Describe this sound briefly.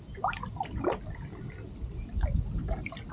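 Kayak paddle dipping into the water, with irregular small splashes and drips, over a steady low rumble.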